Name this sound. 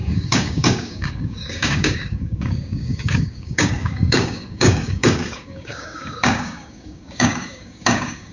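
knocking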